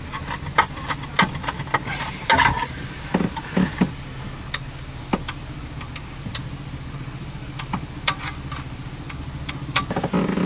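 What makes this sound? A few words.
power drill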